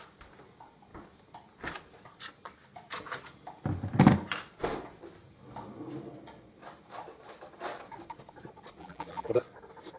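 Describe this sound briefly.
Kitchen handling sounds as margarine is fetched and spooned into a metal cake tin: scattered clicks and knocks of a spoon and containers.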